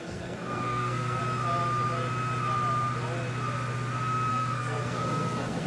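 A machine or vehicle starts running about half a second in: a low steady hum with a high steady tone above it, over background chatter.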